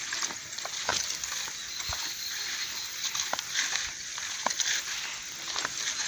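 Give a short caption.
Walking through long grass outdoors: irregular light clicks and rustling over a steady high hiss.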